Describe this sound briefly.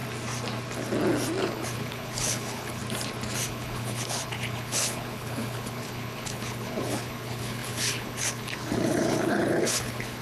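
French bulldog puppies growling in play as they tug at ribbons, in several short bouts.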